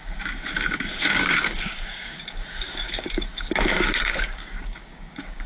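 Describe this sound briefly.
Hands unhooking a small fish over a plastic bucket: light metallic clinks of hook and tackle mixed with rustling handling noises.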